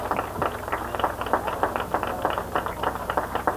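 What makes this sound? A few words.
applause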